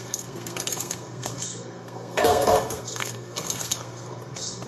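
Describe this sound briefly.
Plastic zip-top bag crinkling and metal tongs clicking as frozen strawberries are picked out.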